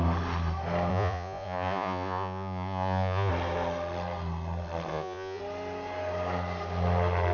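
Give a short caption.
SAB Goblin 500 electric RC helicopter flying aerobatics: a steady low rotor buzz under a motor and tail-rotor whine that bends up and down in pitch. The sound swells in loudness again and again as the blades load up in the manoeuvres.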